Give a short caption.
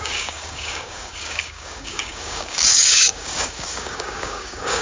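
Rustling and rubbing handling noise from clothing and fishing gear close to the microphone.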